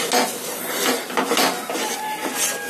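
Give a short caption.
A wooden spatula scraping and knocking against a non-stick kadai while stirring a thick cashew-and-peanut paste that has cooked down enough to pull away from the sides of the pan. It comes as irregular scrapes with a few sharper knocks.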